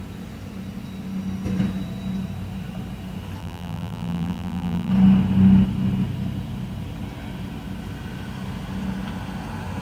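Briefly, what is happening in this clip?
Steady low engine hum.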